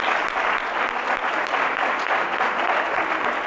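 Audience applauding, with one pair of hands close to the microphone clapping sharply and evenly, about three claps a second, over the crowd's denser clapping.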